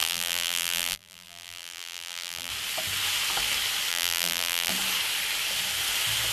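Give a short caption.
Sliced mixed vegetables sautéing in hot olive oil in a frying pan, a steady loud sizzle, while a wooden spoon stirs them.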